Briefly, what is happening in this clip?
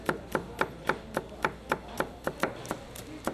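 Kitchen knife chopping chili peppers on a cutting board.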